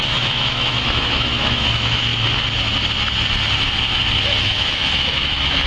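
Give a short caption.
Cessna 208B Grand Caravan's PT6A turboprop running at taxi power: a steady high turbine whine over a low propeller drone.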